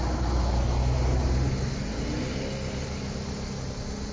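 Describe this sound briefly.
A motor vehicle passing on the road.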